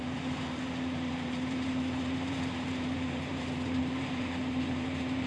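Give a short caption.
Forage harvester chopping maize, with a tractor and trailer running alongside: a steady machine drone with a constant hum that grows gradually louder.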